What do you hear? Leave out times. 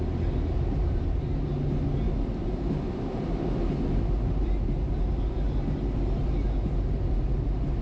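A Jeep's engine and road noise heard from inside the cab while driving: a steady, muffled low rumble with no distinct events.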